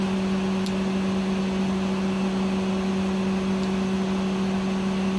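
Steady low electrical hum, one even tone with a fainter overtone, with a faint tick about a second in; the hum cuts off just before the end.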